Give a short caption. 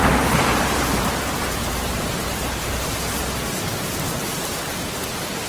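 Steady rain falling.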